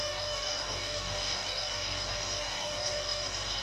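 Caterpillar 966H wheel loader's C11 diesel engine running steadily with a constant whine over it, heard from the cab while the hydraulics slowly raise the bucket.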